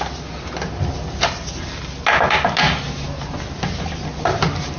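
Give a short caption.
Metallic clicks and clanks of a long-handled socket wrench on a car's wheel lug nuts as they are loosened, in two bunches.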